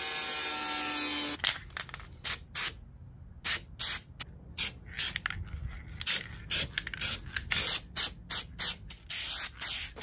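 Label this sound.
spray can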